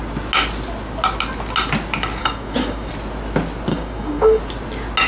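Metal spoon and fork clinking and scraping on plates while eating: a run of sharp, irregular clicks, the loudest about half a second in and near the end.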